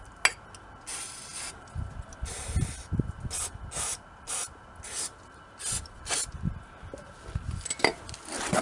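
Aerosol brake cleaner sprayed into a brake caliper in about eight short hissing bursts, the first two a little longer, to flush out grime. Two sharp clicks are also heard.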